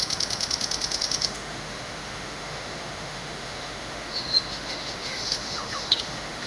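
A small bird's rapid, high-pitched trills, one at the start and another near the end, with scattered high chirps between them, over a faint steady rush of flowing water.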